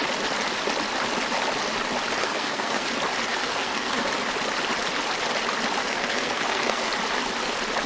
Soundscapes > Nature
Babbling brook
The sound of a stream in northern Sweden flowing quite heavily.
babbling, brook, creek, flow, flowing, nature, relaxing, river, stream, water